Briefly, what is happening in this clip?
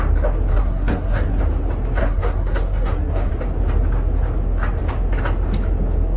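Cat scratching a corrugated cardboard scratcher.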